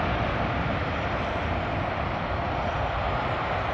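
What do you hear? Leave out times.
Airbus A320neo's CFM LEAP-1A turbofans whining on landing, the whine falling in pitch as the airliner passes.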